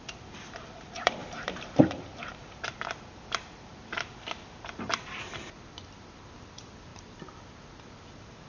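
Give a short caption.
Kitchen utensil sounds: a silicone spatula scraping and knocking against a stainless steel saucepan of thick acorn jelly, in scattered clicks and scrapes.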